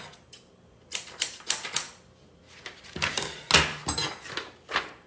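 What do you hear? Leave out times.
Scissors snipping paper in a run of irregular sharp snips.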